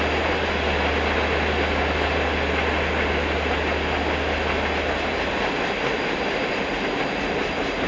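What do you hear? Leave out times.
A loud, steady rushing and rumbling noise that does not change.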